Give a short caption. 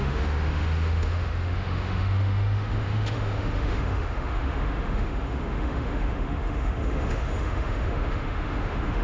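Road traffic heard from a moving bicycle, over a steady low rumble of wind and road noise on the bike-mounted GoPro's microphone.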